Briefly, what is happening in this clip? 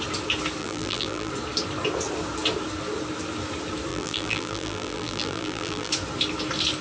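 Food cooking on the heat, sizzling: a steady hiss with many small scattered pops and crackles over a faint steady hum.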